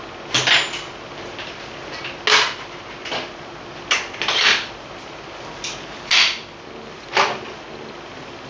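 Strida LT folding bicycle being unfolded: a string of sharp clicks and clunks from its frame joint, latches and folding handlebars, spaced irregularly, the loudest a little over two seconds in and again about six seconds in.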